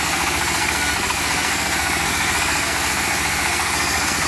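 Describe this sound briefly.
Small stationary diesel engine running steadily at a constant speed, driving a vertical band sawmill while the saw is being test-run.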